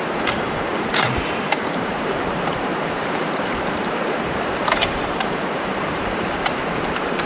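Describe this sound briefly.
Swift river current rushing steadily around a kayak.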